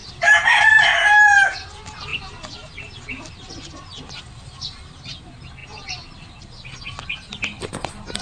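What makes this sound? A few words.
rooster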